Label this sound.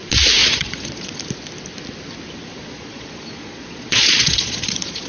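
gunshot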